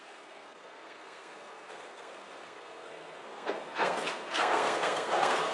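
Freight train's autorack cars rolling past close by, a steady rumble of wheels on rail. About four seconds in it becomes a much louder, uneven clatter of wheels and rattling cars.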